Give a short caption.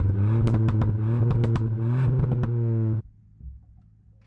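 MK8 Ford Fiesta ST's 1.5-litre three-cylinder turbo engine through a valved Scorpion cat-back exhaust with GPF delete. It is revved hard and repeatedly.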